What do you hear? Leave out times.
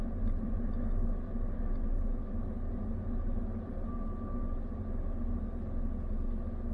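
Car driving at steady speed, heard from inside the cabin: a steady low rumble of engine and tyres on the road.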